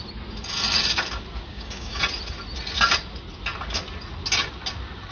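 Metal chain and lock on a wooden plank fence being handled: irregular metallic clinks and rattles, a handful of them spread over several seconds.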